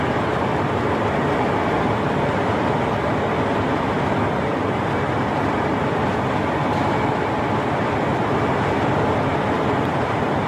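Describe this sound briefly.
KiHa 40 diesel railcar standing at a platform with its engine idling, a loud steady rumble that does not change.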